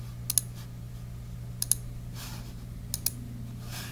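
Three pairs of sharp clicks from working a computer's controls, spaced a little over a second apart, over a steady low electrical hum.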